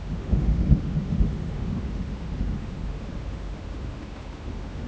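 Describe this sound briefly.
Thunderstorm: steady rain with rolling thunder.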